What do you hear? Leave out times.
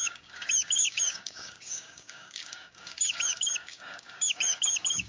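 Small animal squeaking.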